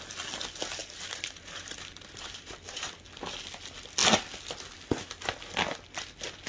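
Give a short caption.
Bubble wrap crinkling and packing tape being torn as a taped, bubble-wrapped package is pulled open, in irregular rustles with sharper crackles.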